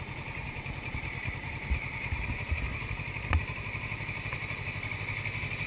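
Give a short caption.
Sport motorcycle engine running steadily at low speed, broken by four sharp knocks.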